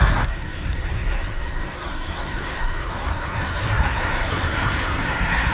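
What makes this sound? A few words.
traffic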